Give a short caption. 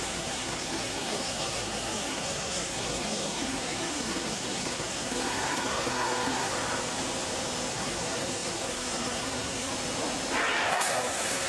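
Okuma MA-50HB CNC horizontal machining center running while its axes traverse: a steady mechanical hum.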